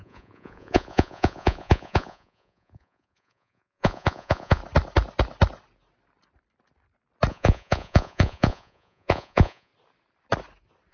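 Glock 48 9mm pistol fired in fast strings of about six to eight shots, with pauses of one to two seconds between strings and a few single and paired shots near the end. A shot timer's high beep starts it off.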